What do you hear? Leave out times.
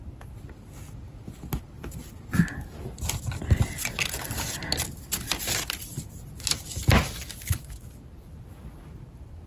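Paper and card being handled in short, scattered spells of rustling and crinkling.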